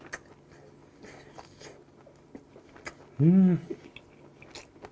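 A man chewing a mouthful of fried rice, with faint wet mouth clicks, then a short, loud "mmm" of relish about three and a half seconds in, its pitch rising and then falling.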